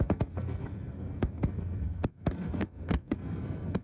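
Aerial fireworks shells bursting: more than a dozen sharp bangs in quick, irregular succession.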